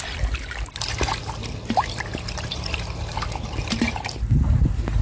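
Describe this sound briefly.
Water trickling and gurgling as it runs into a hole in the sand, with small splashes and clicks.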